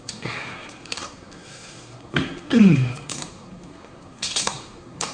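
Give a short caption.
Boiled jumbo prawn being peeled by hand, its shell giving scattered small crackles and clicks, mixed with close-up chewing and lip smacks.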